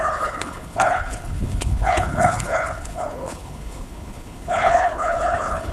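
Dog barking in irregular bouts: a run of barks at the start, a few short barks in the middle, and another run near the end.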